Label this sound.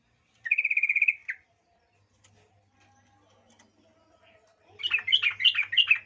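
bulbul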